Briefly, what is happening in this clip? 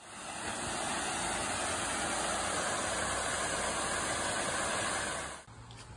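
Small waterfall pouring over rock ledges into a shallow pool: a loud, steady rush of falling water.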